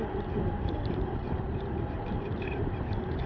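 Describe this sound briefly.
Steady wind rumble on an action camera's microphone with tyre noise from a gravel bike rolling on wet tarmac.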